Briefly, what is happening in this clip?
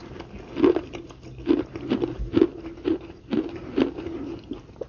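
Close-miked chewing of a baked clay pot.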